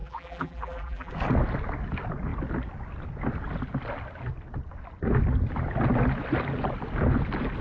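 Double-bladed paddle strokes splashing in choppy lake water as an inflatable SUP board is paddled along, the chop sloshing against the board. A heavier low rumble of wind on the microphone comes in about four and a half seconds in.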